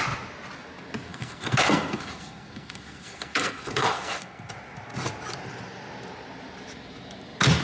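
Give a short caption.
Plastic snap clips of an Asus VivoBook X507U laptop's case popping loose one after another as a plastic pry tool is worked along the seam between the keyboard deck and the bottom case. The sound is irregular sharp clicks and snaps, with scraping and handling of the plastic shell in between.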